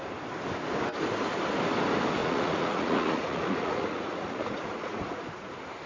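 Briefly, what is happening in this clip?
Ocean surf with wind on the microphone.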